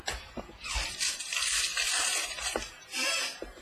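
A football trading-card pack being torn open, its wrapper crinkling and ripping, with cards clicking and sliding in the hands, most of it in a busy stretch through the middle.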